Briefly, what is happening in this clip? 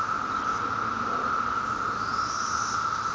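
A chorus of cicadas: one steady, unbroken, high-pitched buzz.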